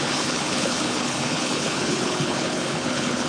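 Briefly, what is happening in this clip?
A boat's engine running at a steady hum, with water rushing along the hull as the boat moves.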